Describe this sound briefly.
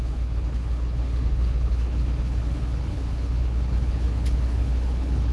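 Steady low engine and road rumble heard inside a vehicle's cabin while driving on a rain-wet highway, with a hiss of tyres on the wet road.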